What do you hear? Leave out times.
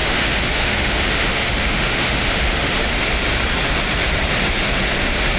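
Water jetting under pressure from a large dam outlet valve, a steady loud hiss.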